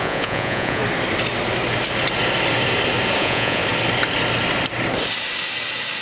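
Royal Master CNC centerless grinder and its robot parts loader running: a steady machine hum under a broad hiss, with a couple of sharp clicks. About five seconds in, the low rumble drops away suddenly, leaving the hiss.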